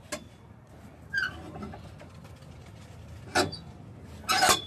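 Handling noise from a phone microphone: rubbing and scuffing as the phone is moved and hair brushes it, with two loud scuffs near the end. A short falling squeak comes about one and a half seconds in.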